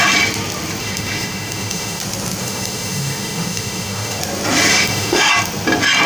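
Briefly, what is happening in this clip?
Wooden spatula scraping fried green chilies and garlic across a non-stick frying pan.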